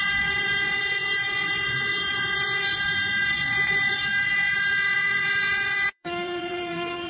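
CNC stone carving machine's spindle running steadily with its engraving bit cutting a stone column turned on the rotary axis: a steady whine of several high tones. About five and a half seconds in it cuts off for a moment and returns quieter, with a lower steady tone.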